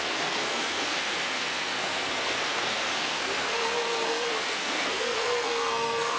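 Storm wind and heavy rain making a loud, steady rushing noise, the sound the person filming wonders is what a tornado sounds like. In the second half a thin, steady tone sounds twice, each time for about a second.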